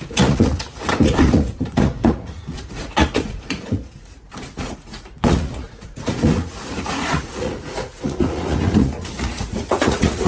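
Irregular knocks, cracks and scraping as rotten interior wood panelling is struck with a pipe and broken loose.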